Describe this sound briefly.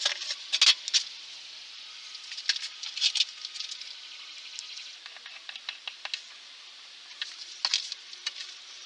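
Tools and MDF parts being handled on a workbench.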